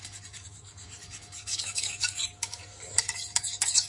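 Gloved fingers rubbing and scraping around the top of a cylinder bore in a Rootes 1600 engine's cast-iron block, over the ring ridge worn into the bore wall. The rubbing picks up after a second or so, with a few sharp clicks in the second half.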